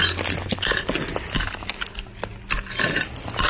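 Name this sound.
stones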